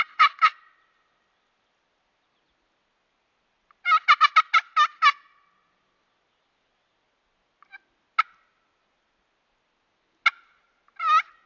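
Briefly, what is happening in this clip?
Wild turkey gobbling loudly.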